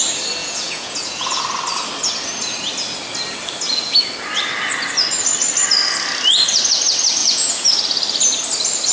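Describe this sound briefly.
A busy chorus of small birds chirping: quick hooked notes and short rapid trills, many overlapping, over a faint steady outdoor hiss.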